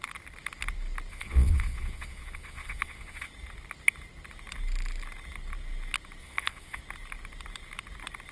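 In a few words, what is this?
truck engine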